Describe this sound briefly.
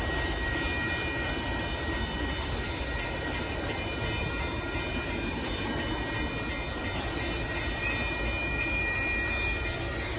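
Union Pacific covered hopper cars of a grain train rolling past at close range: a steady rumble of steel wheels on the rails. A thin, high wheel squeal comes and goes a few times.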